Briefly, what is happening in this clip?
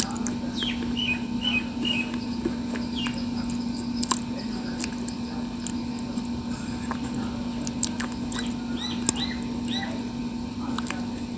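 Mouth chewing a mouthful of crushed, chalky white stone, with scattered crisp crunches and small wet clicks of the grit between the teeth, over a steady low hum.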